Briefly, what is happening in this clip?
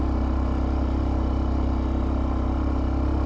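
Hartford VR 150 motorcycle engine running at a steady speed on the move, an even, unchanging drone.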